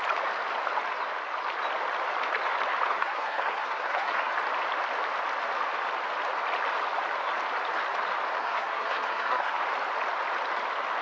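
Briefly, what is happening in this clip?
Shallow rocky stream running over stones and small riffles: a steady, even rush of flowing water.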